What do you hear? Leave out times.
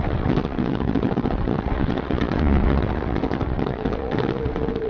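Fireworks going off in a dense run of crackles and pops.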